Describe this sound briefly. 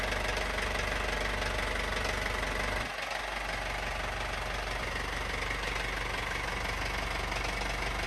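Yanmar marine diesel inboard engine idling steadily, heard up close in the engine compartment.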